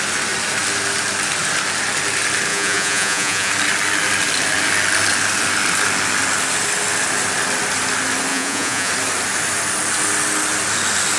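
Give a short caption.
Märklin H0 model trains running on metal M-track: a steady rolling rattle of wheels on the rails with the hum of the locomotive motors.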